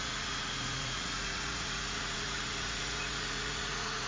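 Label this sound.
drill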